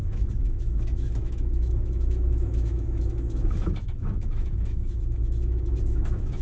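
Hitachi crawler excavator's diesel engine running steadily under digging load, with rocks scraping and knocking against the bucket, most clearly about three and a half seconds in.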